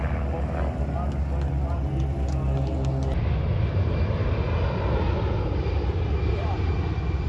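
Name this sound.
airplane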